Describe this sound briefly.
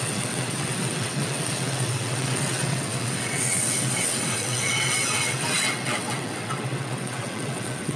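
Railroad cars rolling past, with a steady low rumble under high-pitched wheel squeals at several pitches that come and go.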